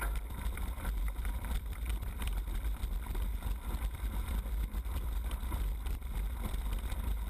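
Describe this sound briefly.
Wind buffeting a handlebar-mounted action camera's microphone over the steady rumble of mountain bike tyres rolling on a gravel dirt track, with a few light knocks from the bike.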